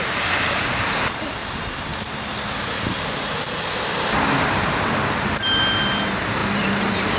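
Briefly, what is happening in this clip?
Steady street traffic noise from road vehicles.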